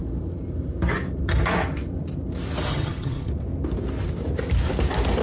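Handling noises: a sharp knock, then a short clatter, a brief rustle, and a few lighter knocks near the end, like objects being picked up and set down on a hard surface.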